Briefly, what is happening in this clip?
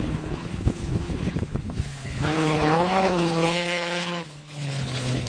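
Rally VW Beetle's air-cooled flat-four engine running hard at high revs as the car passes close on a gravel stage.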